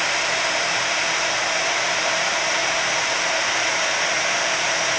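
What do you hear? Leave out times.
Embossing heat tool blowing steadily, a constant whir with a faint motor hum, as it melts a thick layer of embossing powder.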